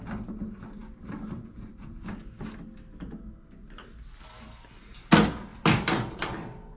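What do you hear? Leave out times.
Stainless steel top cover of a Nuova Simonelli Appia II espresso machine being handled and fitted.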